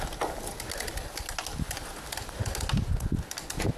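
Bicycle bottom bracket creaking as a run of sharp, irregular clicks while the bike is ridden over a dirt trail, with a low rumble from the ride underneath. The creaks are the sign of a bottom bracket that needs servicing.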